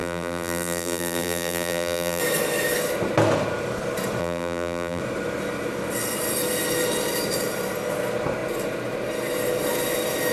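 Meat bandsaw running with a steady hum while its blade cuts through the vertebrae of a beef rib section; the cutting grows louder and hissier twice. A single sharp knock about three and a half seconds in is the loudest sound.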